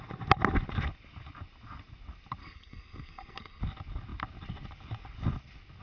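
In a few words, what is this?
camera handling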